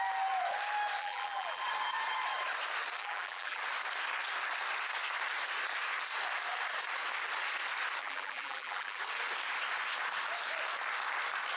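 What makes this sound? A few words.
audience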